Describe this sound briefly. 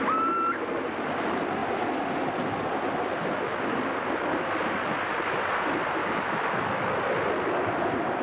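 Steady rushing of wind through forest trees, loud and unbroken, with a few short, faint high calls that rise above it now and then.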